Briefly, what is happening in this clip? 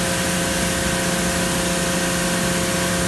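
Kärcher CBC gantry car wash spraying high-pressure water jets onto a car: a steady hiss of spray over the steady whine of the wash's pump and motors.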